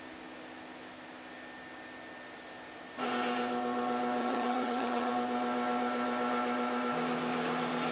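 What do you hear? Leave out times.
Motors of a homemade wall-painting robot whining as it moves its arm and paint roller.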